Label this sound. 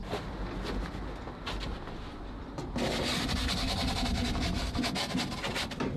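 pizza peel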